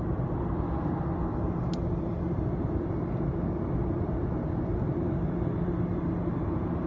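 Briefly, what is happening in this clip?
Jet airliner cabin noise in flight: a steady loud rumble of engines and rushing air with an even low hum, heard from a window seat inside the cabin.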